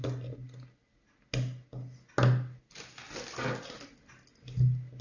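Several light clicks and knocks from the hard glass-fibre-reinforced polyamide parts of a Begadi Pro 150-BB airsoft AR midcap magazine being handled and fitted together during reassembly.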